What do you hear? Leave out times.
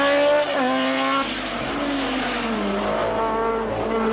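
Open-cockpit sports-prototype racing car engines at full throttle up a hill, the pitch climbing through each gear and dropping back at every shift, again and again.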